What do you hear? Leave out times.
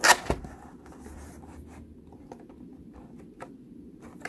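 Plastic shrink-wrap being torn and crinkled off a sealed trading-card box by hand.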